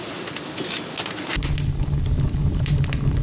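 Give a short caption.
Wood fire crackling in the firebox of a temazcal sweat lodge, with sharp pops scattered throughout.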